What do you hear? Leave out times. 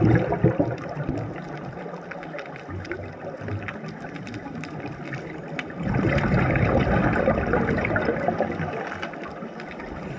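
Scuba breathing heard through an underwater camera.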